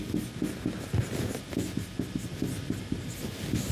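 Marker pen writing on a whiteboard: a faint, quick, irregular run of short taps and strokes as letters are written.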